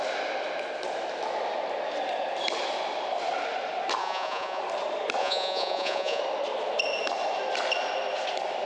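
Pickleball paddles popping against the hard plastic ball in a doubles rally, a sharp hit every second or so, with a few short high squeaks in the middle, over a steady background hum.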